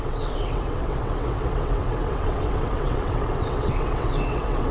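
Birds chirping, with a quick run of short notes about two seconds in, over the steady low rumble of a stationary train's idling diesel.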